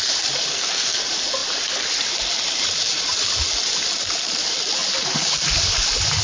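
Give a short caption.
Beef steak sizzling steadily in hot butter in a cast-iron skillet over a wood fire.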